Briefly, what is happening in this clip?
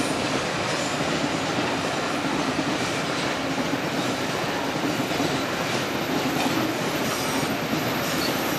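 A long train of steel coal hopper wagons rolling past on a curve: a steady rumble of wheels on rail with occasional clacks. High-pitched wheel squeal comes and goes.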